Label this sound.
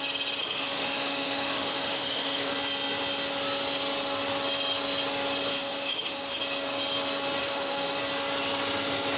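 power saw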